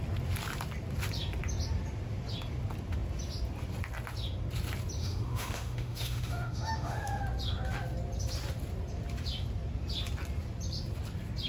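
Outdoor ambience: a small bird repeats short high chirps about every three-quarters of a second, and a rooster crows about six and a half seconds in. A steady low wind rumble and scattered light crackles run under them.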